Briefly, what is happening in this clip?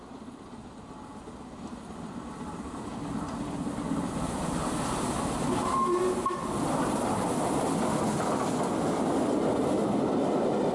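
LMS Royal Scot class 4-6-0 steam locomotive No. 46100 and its train of coaches running through at speed. It grows louder as it approaches.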